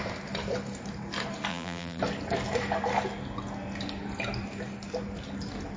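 Water pouring and trickling into the model's inlet pipe, with small irregular splashes throughout, over a steady low hum.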